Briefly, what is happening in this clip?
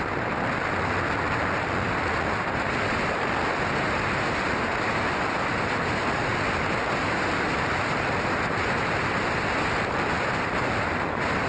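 Radio-controlled airplane in flight, heard from a camera mounted on it: a steady, loud rushing of airflow and propeller noise with no clear pitch.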